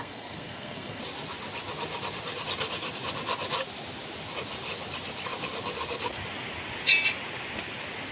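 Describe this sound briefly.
Insects buzzing in the forest.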